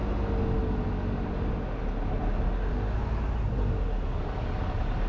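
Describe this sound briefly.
Car driving along a road: engine and tyre noise, with the engine note rising and falling as the speed changes.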